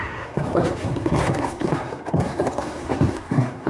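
Irregular knocks and thumps, about six, with some rustling, as unpacked items are set aside and a cardboard box is opened and its plastic packing handled.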